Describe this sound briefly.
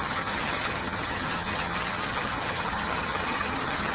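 Farm tractor engine running steadily under load as it pulls a SIP 220 hay rake through cut hay, heard close to the tractor.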